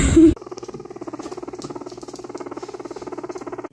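A brief loud rustle of handling, then a guinea pig purring: a rapid, even pulsing at one steady pitch for about three seconds that stops abruptly near the end.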